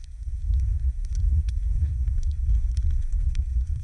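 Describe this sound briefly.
Muffled underwater rumble of water moving around a submerged camera, with scattered faint clicks and crackles.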